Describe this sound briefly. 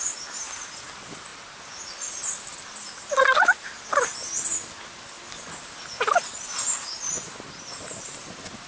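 Four short, pitched animal calls over a quiet background.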